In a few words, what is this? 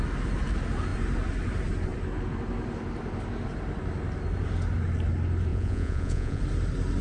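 road traffic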